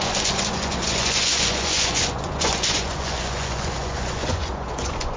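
Plastic bag and aluminium foil crinkling in several short rustling bursts over the first three seconds as asparagus is tipped out onto the foil, then quieter. A faint steady low hum runs underneath.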